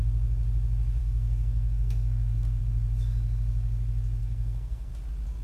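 Loud, low electrical hum, pulsing rapidly and evenly, that drops in level about five seconds in.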